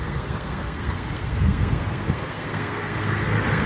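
Street traffic noise: a steady rush of passing vehicles that grows a little louder near the end.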